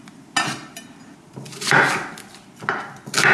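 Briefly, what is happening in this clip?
Kitchen knife chopping red onion and garlic on an olive-wood cutting board.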